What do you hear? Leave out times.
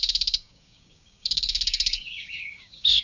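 Birds calling in a series of separate calls.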